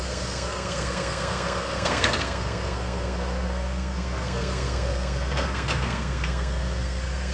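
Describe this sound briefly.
John Deere 120C excavator's diesel engine running steadily under hydraulic load as it digs rocky dirt, with scattered knocks and clatter from the bucket and rocks.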